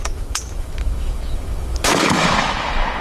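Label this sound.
shotgun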